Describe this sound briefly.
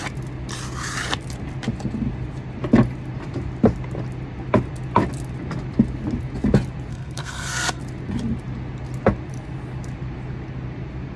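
A wooden walking stick handled and worked at a bench, with faint ticks and scratches.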